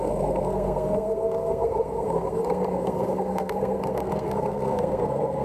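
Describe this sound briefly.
Xiaomi Mijia M365 electric scooter riding on a wet road: a steady electric whine from the hub motor over road and tyre noise.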